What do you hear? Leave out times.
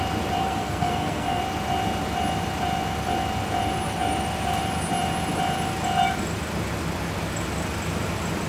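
Japanese level-crossing warning bell ringing in a steady pulsing rhythm while a Hakone Tozan Railway electric train rumbles across and away.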